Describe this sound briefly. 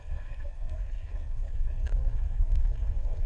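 Underwater sea ambience picked up by a submerged camera: a steady low rumble with soft, irregular swishing and gurgling on top.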